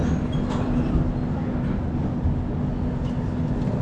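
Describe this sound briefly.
London Underground Jubilee Line train standing at the platform with its doors open: a steady low rumble and electrical hum.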